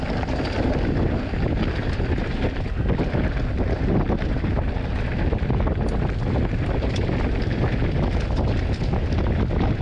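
Mountain bike speeding down a dirt trail: heavy wind buffeting on the microphone over steady tyre noise, with scattered sharp clicks and rattles from the bike.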